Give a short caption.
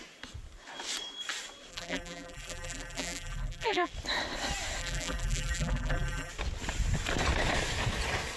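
Mountain bike descending a dirt downhill track, heard from the rider's own camera: tyre rumble, chain and suspension rattle and wind on the microphone.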